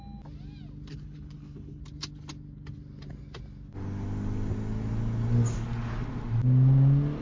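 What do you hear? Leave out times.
A 2021 Honda Civic Hatchback Sport's 1.5-litre turbocharged four-cylinder engine idling.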